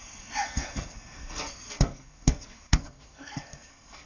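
A few sharp knocks: two weaker ones about a second in, then three loud, short ones within about a second, each dying at once without ringing.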